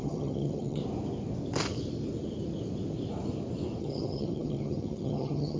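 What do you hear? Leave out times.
Outdoor ambience under trees: a steady high insect whine over a low background hum, broken by sharp clicks.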